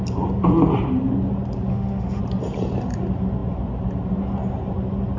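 A young child eating pho noodle soup with a spoon, small eating and spoon sounds over a steady low room hum, with a louder brief sound about half a second in.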